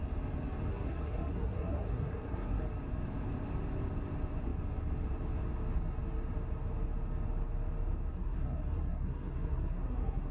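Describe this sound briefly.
1970 Chevrolet pickup truck driving at highway speed, heard from inside the cab: a steady engine drone with heavy low road rumble.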